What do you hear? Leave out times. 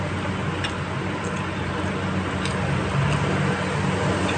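Close-up eating sounds of meatball soup with spinach: wet chewing and squishing, with scattered light clicks.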